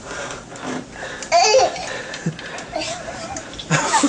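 A toddler's short babbling squeal with a wavering, falling pitch about one and a half seconds in, and a fainter babble near three seconds.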